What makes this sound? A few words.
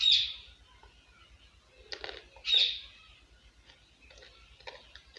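bird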